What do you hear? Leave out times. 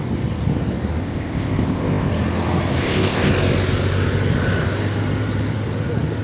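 Wind buffeting the microphone of a camera riding on a moving road bike, a steady gusty rumble.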